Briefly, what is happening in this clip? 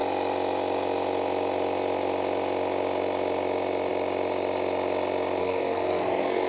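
Notale cordless electric air pump running steadily, a loud, even motor-and-compressor buzz at a constant pitch, pumping air into a deflated football.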